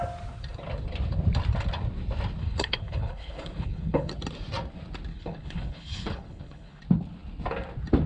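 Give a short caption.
Scattered knocks, clunks and clicks from sheet-metal ridge cap and roofing being handled and fitted.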